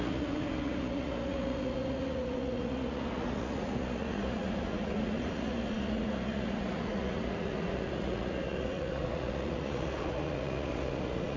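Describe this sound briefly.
Kawasaki ZX-6R's 636 cc inline-four engine running at steady cruising revs over constant wind noise.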